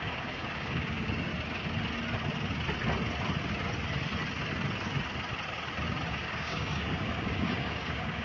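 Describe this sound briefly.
Heavy diesel engines running steadily: a JCB excavator working as it digs and loads soil into a dump truck, with dump trucks idling close by.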